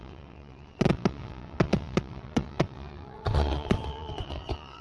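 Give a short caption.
Aerial firework shells bursting in a rapid-fire barrage.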